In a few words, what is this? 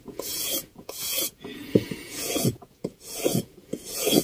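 knife strop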